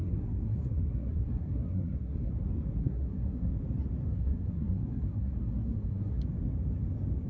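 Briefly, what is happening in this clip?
Airliner cabin noise in flight: a steady, low rumble of jet engines and rushing air, unchanging throughout.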